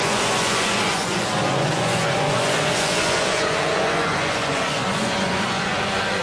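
A field of four-cylinder enduro race cars running together around a short oval track, many engines at once in a steady, dense din.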